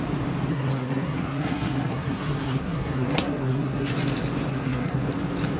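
Steady low mechanical hum. A few light clicks and rustles sound as the plastic valve lockout and metal padlock are handled, the clearest about three and a half seconds in and near the end.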